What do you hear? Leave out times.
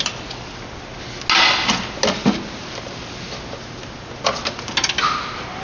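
Hard balls clicking and knocking as they roll through a self-rolling ball tank system: scattered sharp clicks.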